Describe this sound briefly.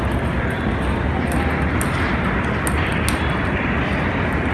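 Steady hum of a large table tennis hall with scattered, faint clicks of ping-pong balls striking tables and paddles on surrounding tables.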